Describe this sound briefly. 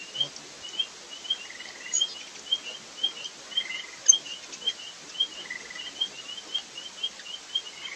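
Hummingbirds chirping at crowded feeders.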